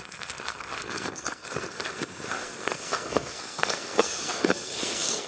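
Nylon fabric rustling and crinkling with scattered small clicks as the pump sack of a Zenbivy inflatable sleeping mattress is handled and pushed over the mattress's inflation valve.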